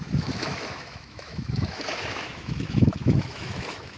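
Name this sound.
waves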